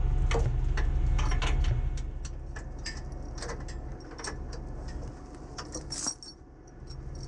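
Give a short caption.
Tow chains clinking and rattling against a school bus's steel frame as they are hooked on, in irregular clanks.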